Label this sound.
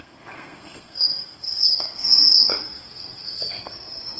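dog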